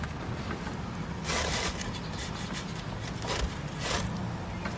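Steel scissor-type RV stabilizer jack being cranked, its lead screw and arms scraping and rubbing, with two louder scraping bursts, about one and a half seconds in and again near four seconds.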